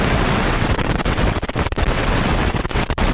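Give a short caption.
Loud, steady static hiss from an analog FPV video link's audio channel.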